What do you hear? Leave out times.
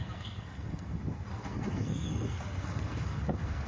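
Engine of a small three-wheeled auto-rickshaw (tuk-tuk) running steadily while riding, a low hum under rushing noise from wind and the road that swells and fades a few times.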